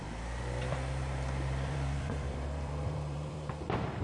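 A vehicle engine running with a steady low hum, then near the end one sharp, loud bang of an aerial firework shell bursting.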